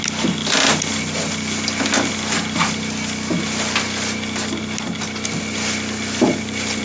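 Aura bass shakers fixed to a plywood seating platform, driven by a steady signal, setting the boards humming steadily. Scattered creaks and knocks come from the wooden seat as a man shifts on it, the loudest about six seconds in.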